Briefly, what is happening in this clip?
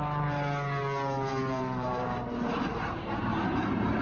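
Jet Waco biplane flying overhead on its Pratt & Whitney 985 radial engine and General Electric CJ610 jet engine. A steady, humming propeller drone sweeps in pitch as the plane manoeuvres.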